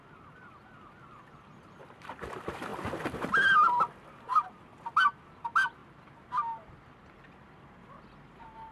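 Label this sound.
swan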